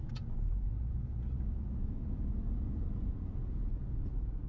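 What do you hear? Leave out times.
A car driving on a suburban road, heard from inside the cabin as a steady low rumble of engine and tyres.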